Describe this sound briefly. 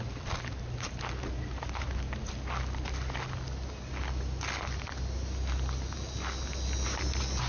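Footsteps crunching on a gravel trail, step after step throughout.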